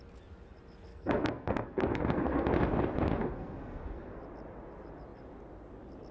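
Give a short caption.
A salvo of distant explosions on a live-fire range.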